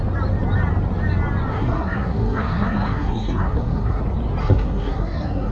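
Birds calling over and over in short chattering notes, with a steady low rumble of wind on the microphone underneath.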